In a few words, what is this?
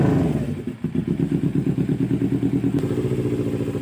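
motorcycle exhaust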